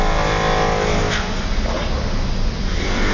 Ascolto il tuo cuore, città. I listen to your heart, city. Several chapters **SCROLL DOWN FOR ALL RECORDINGS** - Morning Autumn terrace in A-flat in the time of COVID19 Soundscape
"Morning Autumn terrace in A-flat in the time of COVID19" Soundscape
Chapter CXLI of Ascolto il tuo cuore, città. I listen to your heart, city
Thursday November 12th, 2020. Fixed position on an internal terrace at San Salvario district Turin, sixth day of new restrictive disposition due to the epidemic of COVID19.
Start at 10:30 a.m. end at 10:52 a.m. duration of recording 22'06''